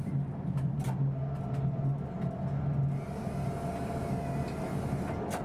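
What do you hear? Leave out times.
Tram running along its rails at speed, heard from the driver's cab: a steady low drone from the drive with a faint whine above it, and a few sharp clicks.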